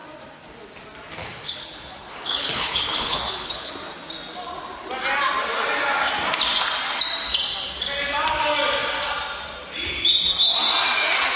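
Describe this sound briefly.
Handball bouncing on a sports-hall floor amid players' and spectators' voices calling and shouting, echoing in the hall.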